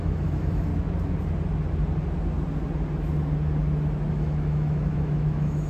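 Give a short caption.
A vehicle's engine running steadily with a constant hum and rumble.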